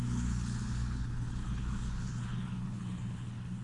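Small car's engine running in a steady low hum, heard from inside the cabin while the car pulls into a parking spot.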